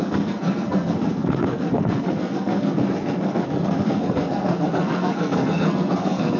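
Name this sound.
steam whistle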